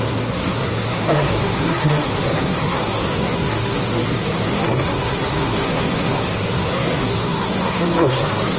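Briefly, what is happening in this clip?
Komatsu tracked hydraulic excavator's diesel engine running steadily under load, with a high hydraulic whine that rises and falls as the arm and bucket move. A few dull knocks come through as the bucket works against the stone wall.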